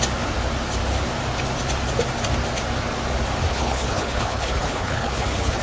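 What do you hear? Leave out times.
Fine abrasive rubbed by hand over a plastic helmet shell: a continuous scratchy rubbing as the surface is scuffed for primer.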